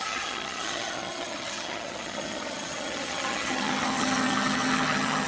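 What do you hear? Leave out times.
Turbine-powered large-scale RC model helicopter (H120 / EC120 Colibri) flying: a continuous high turbine whine over rotor noise.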